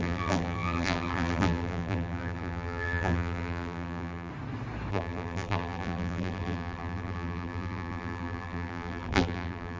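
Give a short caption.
MAN TGM 18.290 refuse truck's six-cylinder diesel engine idling with a steady low hum, while blue plastic recycling bins are wheeled and hooked onto the rear bin lifter.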